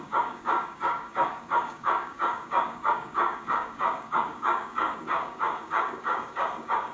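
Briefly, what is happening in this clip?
H0 model steam locomotive's sound decoder.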